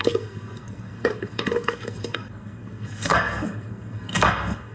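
Kitchen utensils clinking and clattering against dishes, then two sharp knocks about a second apart, each with a short ring.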